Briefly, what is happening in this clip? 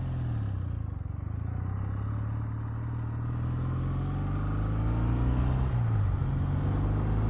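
Kawasaki W650 air-cooled parallel-twin engine pulling away and accelerating through the gears, its pitch climbing and dipping at each shift while wind rush grows with speed.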